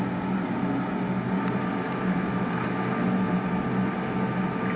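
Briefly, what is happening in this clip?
A steady hum with a few held tones over a constant hiss, unchanging throughout.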